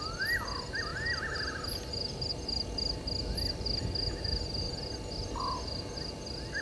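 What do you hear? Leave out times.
Night insect chorus, a steady fast high pulsing.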